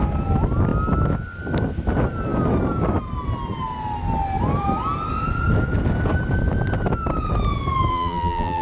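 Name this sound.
siren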